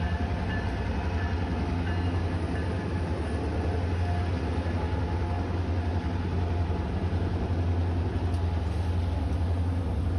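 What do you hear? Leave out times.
Four diesel-electric freight locomotives working past under load, a loud, steady, deep engine rumble.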